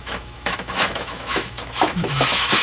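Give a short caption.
Handling noise from fitting a servo horn onto a pushrod wire inside a model airplane's fuselage: scattered light clicks and rubbing scrapes.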